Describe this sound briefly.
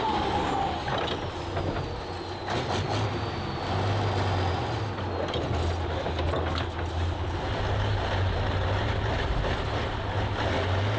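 Heavy 6x6 off-road trial truck's diesel engine revving up and down repeatedly.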